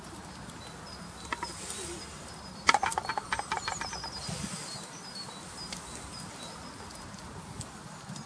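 Outdoor ambience with small birds chirping, high thin notes repeating. About two and a half seconds in, a sudden loud rapid rattle lasts over a second; it is the loudest sound here.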